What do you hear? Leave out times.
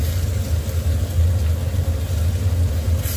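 Chicken pieces sautéing in a pot with a soft sizzle, stirred with a silicone spatula, over a steady low hum.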